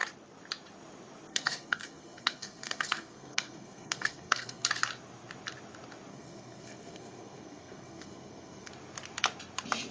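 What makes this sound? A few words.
RC truck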